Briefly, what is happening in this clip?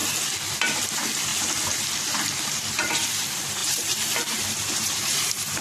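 Mince filling with chopped tomato sizzling steadily in a metal pan. A wooden spatula stirs it, scraping and knocking against the pan now and then.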